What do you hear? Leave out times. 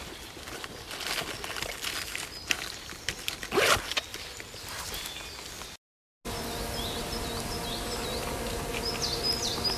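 Backpack zipper pulled in short strokes, with rustling, clicks and knocks as the pack is opened and rummaged through.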